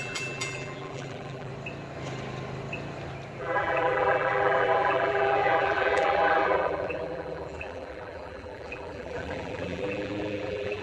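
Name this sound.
train horn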